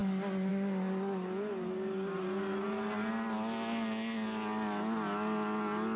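Lada 2107 rally car's four-cylinder engine held at high, nearly steady revs while the car slides through a corner, its note wavering slightly.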